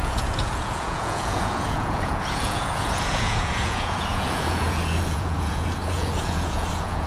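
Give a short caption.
Radio-controlled cars running flat out in a race, heard as a steady rush of motor and tyre noise.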